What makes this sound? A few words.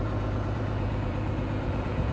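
truck engine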